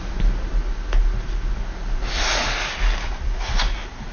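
Fingers handling the paper pages of an open book: a few light taps and a soft papery rustle about halfway through, over a low hum.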